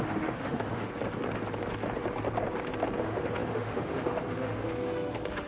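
Horses' hooves clattering at a run in a dense, steady patter, with a few held notes of background score underneath; the clatter fades near the end.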